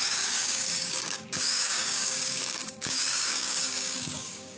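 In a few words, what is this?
impact wrench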